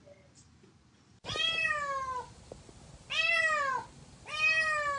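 A domestic cat meowing three times, each a long drawn-out meow that drops in pitch at the end. The first comes about one and a half seconds in.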